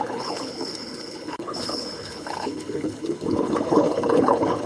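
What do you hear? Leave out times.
Underwater sound of scuba divers breathing through regulators: gurgling exhaled bubbles with brief hisses at intervals.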